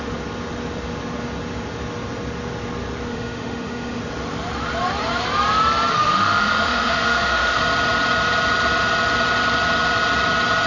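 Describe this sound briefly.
LG V194H DVD/VCR combo's VHS tape mechanism with a steady hum underneath.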